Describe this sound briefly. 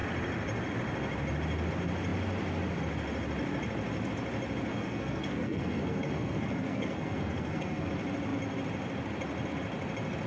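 Street traffic: vehicle engines running and passing.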